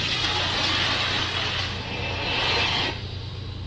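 Horror film soundtrack: an even, rushing noise effect that cuts off suddenly about three seconds in, over a steady low hum.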